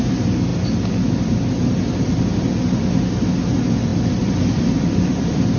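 Steady hiss with a low, even hum: the noise floor of an old 1960s film soundtrack, heard in a gap between words.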